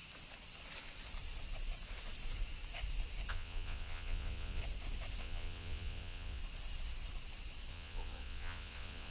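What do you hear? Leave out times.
A loud, steady chorus of cicadas buzzing.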